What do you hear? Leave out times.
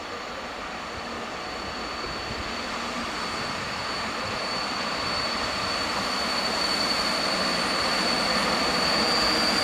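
PKP InterCity electric locomotive and passenger coaches pulling into the platform, growing steadily louder.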